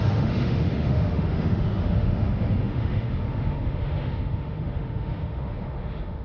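Jet airliner passing low overhead, its engine noise loud at first and fading steadily as it moves away.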